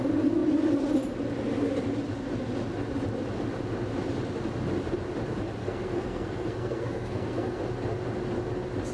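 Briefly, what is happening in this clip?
Konstal 13N tram heard from inside a passenger car while running.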